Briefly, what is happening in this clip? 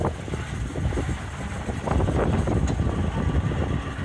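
Small narrow-gauge diesel locomotive's engine running as it shunts along the track.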